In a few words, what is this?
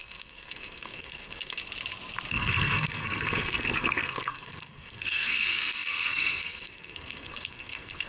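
scuba regulator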